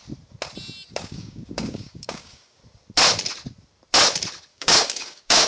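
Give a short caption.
Handgun fired in a string of shots during a practical shooting stage. A series of quieter cracks comes first.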